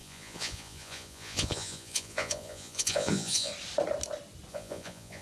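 Scattered light clicks and knocks of handling, with the camera being moved and parts of the test rig set up. No motor is running.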